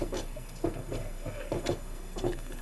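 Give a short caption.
Irregular small clicks and taps of a fork working food on a plate.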